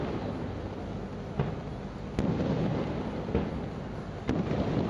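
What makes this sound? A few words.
fireworks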